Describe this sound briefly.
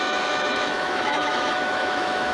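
Sterling robot vacuum cleaner running, its motors giving a steady whir with a constant high tone.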